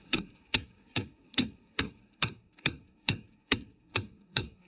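Hammer driving a copper boat nail into a wooden frame and stringer of the hull: steady, even blows, a little over two a second.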